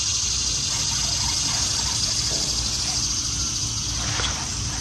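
Steady high-pitched buzzing of summer insects, over a low rumble.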